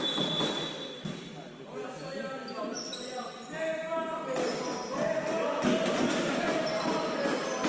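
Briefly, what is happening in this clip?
A handball bouncing on a sports-hall floor and players shouting, echoing in the large hall.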